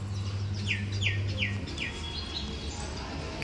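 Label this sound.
bird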